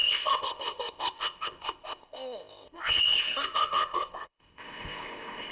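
High-pitched laughter, twice: each bout opens with a shriek and runs on in quick 'ha-ha' pulses, about five a second. Near the end the laughter stops and a steady hiss takes over.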